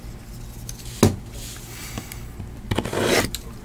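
A shrink-wrapped cardboard trading-card box being handled on a table: a single sharp tap about a second in, then a brief scraping rustle of the plastic wrap near the end.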